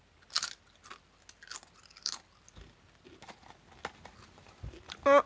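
A person biting and chewing a Pringles crisp, with short irregular crunches and crackles. A brief voiced sound from the eater comes near the end.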